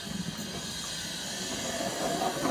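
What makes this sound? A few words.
steam locomotive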